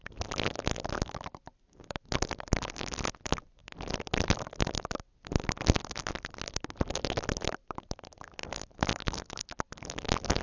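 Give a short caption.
Two soft silicone bristle ear picks brushing, rubbing and poking into the grilles of a stereo X/Y recorder's two microphone capsules. The result is close, scratchy rustling in irregular strokes with brief pauses between them.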